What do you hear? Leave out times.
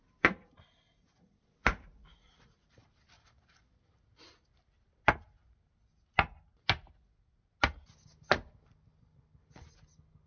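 Stone being struck during stone-path work: a dozen or so sharp, irregularly spaced knocks and clinks, with a longer, louder clatter late on.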